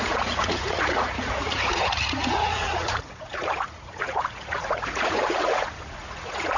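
Shallow water splashing and lapping as a hand moves a plastic toy through it. A little over three seconds in, this cuts to a different, quieter recording with no clear source.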